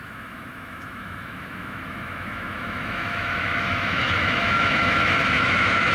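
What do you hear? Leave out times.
Freight train of tank wagons rolling past on the rails.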